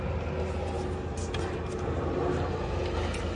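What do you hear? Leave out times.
Small metallic clicks and clinks of hand tools and parts under a car's hood as a compression gauge is fitted to a cylinder.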